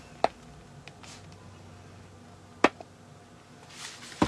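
Glossy paper catalogue pages being handled and turned: a few short, sharp snaps, then a page flip with a louder cluster of snaps near the end.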